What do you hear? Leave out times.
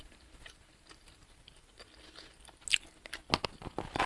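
Close-miked chewing of a hand-eaten rice meal with fried chicken and raw vegetables. Steady mouth clicks are broken by a few louder crunching bites.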